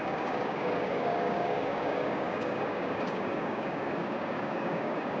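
Steady airport apron ambience: a continuous rush of distant aircraft engines and ground equipment, with faint humming tones that come and go in the first half.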